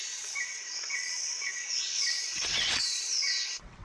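Night insect chorus: crickets chirping about twice a second over a steady high buzz, with a brief rushing noise about two and a half seconds in. It all cuts off abruptly near the end.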